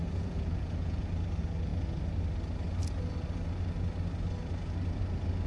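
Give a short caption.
Steady low engine rumble with no rise or fall, and a few faint clicks.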